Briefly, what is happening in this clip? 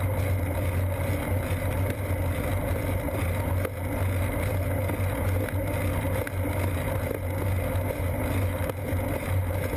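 Loud, steady rumble of a bicycle rolling on asphalt, picked up through a seat-post-mounted GoPro in its housing: road vibration mixed with wind noise.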